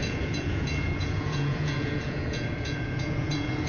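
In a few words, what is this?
crossing bell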